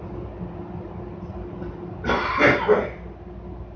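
A woman coughs briefly, a short double cough a little past halfway, over a steady low hum of room noise.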